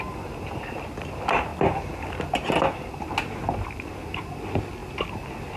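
Metal tongs and a fork clinking and scraping against a glass salad bowl: scattered light clicks, with two sharper clinks about one and a half seconds in.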